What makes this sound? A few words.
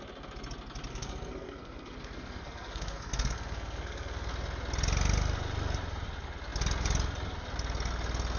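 toy tractor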